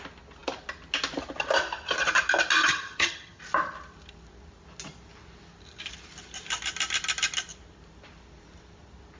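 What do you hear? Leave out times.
Food processor with an S blade pulsing raw kale leaves.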